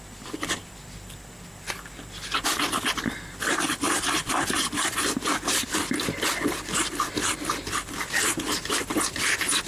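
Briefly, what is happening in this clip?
Quick rubbing strokes across paper as dried masking fluid is rubbed off a page painted with black acrylic.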